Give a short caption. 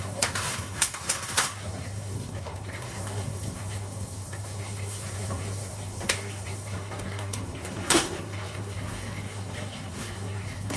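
Stainless-steel kitchenware clattering: tongs, a perforated steel tray and a deep fryer's wire basket and metal lid knocking and clinking.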